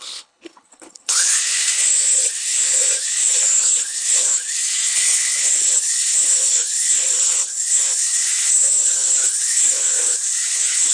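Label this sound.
angle grinder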